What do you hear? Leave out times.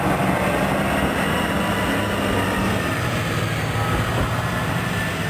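Heisei Chikuho Railway diesel railcar pulling away and passing close by.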